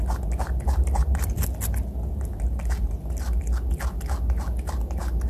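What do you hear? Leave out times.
Prairie dog gnawing and chewing a chunk of raw Korean radish (mu).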